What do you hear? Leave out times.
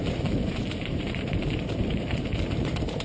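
Mountain bike riding over a rough dirt track: wind rushing on the camera's microphone.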